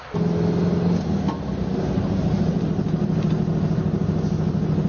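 Volkswagen T1 bus's air-cooled flat-four engine running steadily with a fast, even beat. It cuts in abruptly about a third of a second in.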